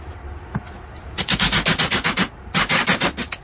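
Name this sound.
drill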